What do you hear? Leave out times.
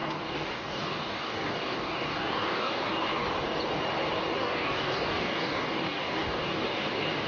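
Aircraft engines running steadily on an airport apron: a continuous rushing noise with a faint high, thin whine.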